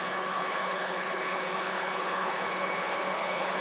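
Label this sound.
leaf blower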